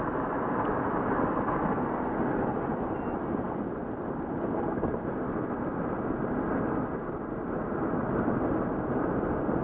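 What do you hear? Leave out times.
Car driving at highway speed, heard from inside the cabin.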